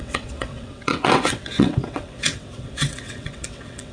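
Sharp clicks and knocks of a metal Version 3 airsoft gearbox shell and a screwdriver being worked by hand, as a screw is driven to close the shell halves; four or so knocks, the loudest a little over a second in.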